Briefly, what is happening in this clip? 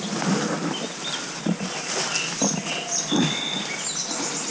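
Footsteps and the swish of grass and branches as someone pushes through tall grass and brush, in several uneven steps.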